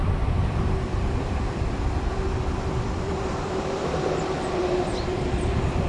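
Wind rumbling on the microphone, with a faint steady hum through the middle and a few short, high bird chirps near the end.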